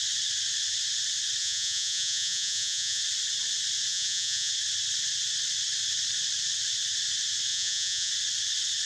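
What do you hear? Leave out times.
Steady, unbroken chorus of insects buzzing in the trees, high-pitched and constant in level.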